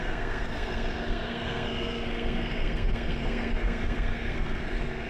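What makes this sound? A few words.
boat engine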